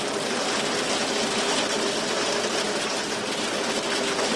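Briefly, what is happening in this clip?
Heavy thunderstorm rain pouring down, a loud, steady, dense hiss.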